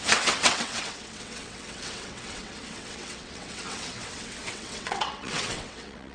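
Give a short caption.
Plastic slow cooker liner rustling and crinkling as it is fitted into a crockpot, in three short bursts.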